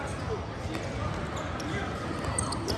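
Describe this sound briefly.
Many overlapping, indistinct voices of players and spectators calling out during a basketball game, with a basketball bouncing on the court floor.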